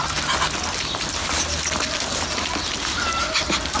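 A flock of Muscovy ducks feeding on the ground: many quick, irregular clicks of bills pecking at food, with a few soft calls among them.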